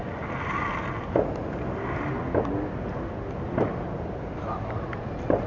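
About five soft clicks, spaced roughly a second apart, from buttons being pressed on a telescope mount's handset while trying to align it on the moon. Two brief faint whirs come in the first half, over a steady faint outdoor hiss.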